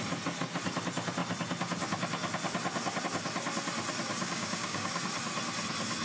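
Cordless drill with a stepped drill bit boring into a plastic golf-cart dash, enlarging a hole one step wider. For the first few seconds the cut chatters rapidly, about ten pulses a second, then it runs more evenly.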